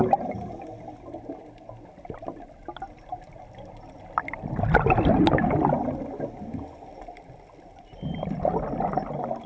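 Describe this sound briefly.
Scuba diver breathing through a regulator underwater.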